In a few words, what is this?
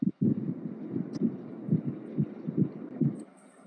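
thumps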